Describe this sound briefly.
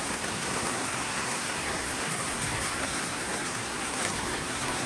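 Steady thunderstorm rain falling on surfaces, an even hiss that holds at the same level throughout.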